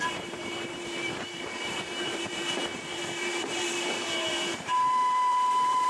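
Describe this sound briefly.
Steam whistle of North British-built steam locomotive 191 blowing three long blasts, the last one the longest, over the steady running noise of the moving train.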